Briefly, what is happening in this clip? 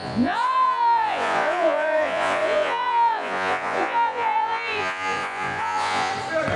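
Game sounds of a high school basketball game in a gym: sneakers squeaking on the hardwood floor, the ball bouncing, and spectators' voices.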